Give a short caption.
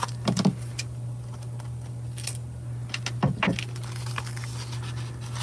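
Thin sheet of hot-foil transfer foil crinkling as it is handled and folded.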